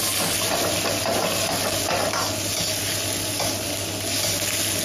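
Ginger, garlic, onion and millet chillies sizzling in hot soybean oil while being stirred, with sharp clicks of the spatula against the pan, most of them in the first half.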